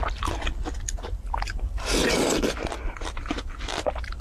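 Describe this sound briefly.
Close-up crunching and chewing of juicy watermelon, with a metal spoon scooping into the flesh of a halved melon: a dense wet crackle throughout and louder crunches at several points. A steady low hum lies underneath.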